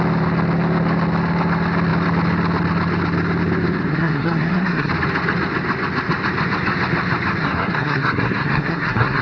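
Kaman HOK-1 helicopter running, its Pratt & Whitney Wasp radial engine giving a steady hum. From about halfway through, a rapid regular beat from the intermeshing rotors joins in.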